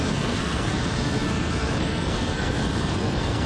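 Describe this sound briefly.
Superkart's two-stroke TM engine running at race speed.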